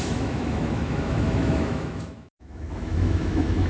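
Steady low rumble of passenger trains standing at a station platform. About two and a half seconds in it cuts off suddenly, and a steadier low hum from inside a passenger coach follows.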